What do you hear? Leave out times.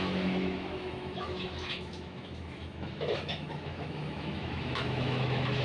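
A steady low motor hum in the background.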